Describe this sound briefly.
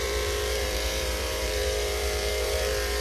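Corded electric dog clippers fitted with a number 10 blade running with a steady, even hum as they trim a dog's coat.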